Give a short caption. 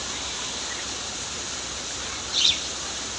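Steady rushing of flowing water, with three short high bird chirps.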